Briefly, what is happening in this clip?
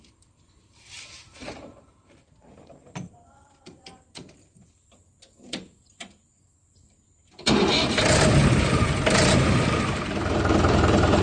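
A few faint clicks and knocks.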